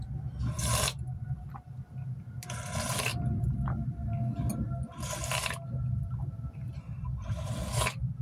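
A person slurping liquid from a bowl held to the mouth: four short slurps about two to three seconds apart, over a steady low hum.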